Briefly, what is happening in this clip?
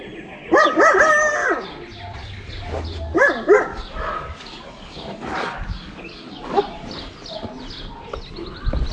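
Footsteps and knocks on a wooden deck.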